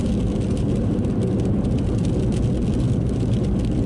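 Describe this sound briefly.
Steady in-cabin noise of a car driving on a wet road: a continuous low rumble of engine and tyres, with a few faint ticks.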